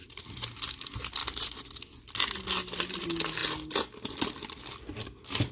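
Clear cellophane wrapper of a small trading-card pack being torn open and crinkled, an irregular run of crackles and rips that is thickest in the middle.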